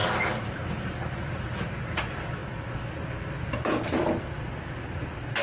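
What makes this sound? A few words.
kitchen sink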